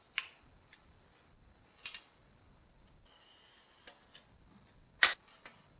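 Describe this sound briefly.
A few sharp, light clicks and taps as the plastic fuel level sender is handled, against quiet room tone.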